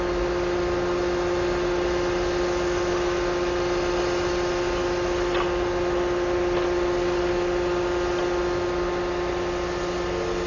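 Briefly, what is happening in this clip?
A steady, even hum made of several constant tones over a light hiss, unchanging throughout.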